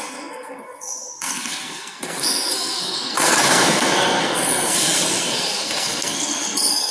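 Badminton rackets striking a shuttlecock in a rally, sharp hits one to two seconds apart. About halfway through and again near the end a louder rush of noise starts with a hit and fades slowly.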